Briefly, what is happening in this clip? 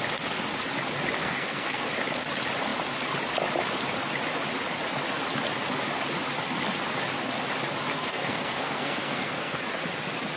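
Steady rushing of a shallow rocky stream, with a few single sharp clicks scattered through.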